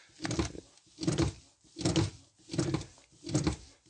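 Brake pedal of a Renault Scenic pumped by foot: five thunks about three-quarters of a second apart. Pumping pushes the rear caliper pistons, wound back for new pads, back out against the pads.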